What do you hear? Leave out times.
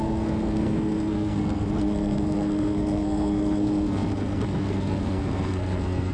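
Motorcycle engine running at road speed, its pitch rising and falling several times with the throttle, over a steady rushing wind and road noise.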